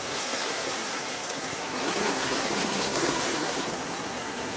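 Sea water washing and splashing against shoreline rocks: a steady rush of surf, swelling a little about two and three seconds in.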